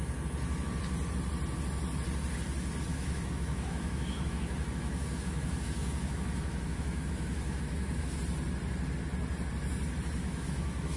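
Heavy fire-truck engine idling steadily: an even, low hum.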